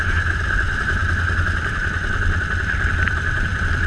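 ATV engines idling steadily, a low rumble with a constant higher hiss on top.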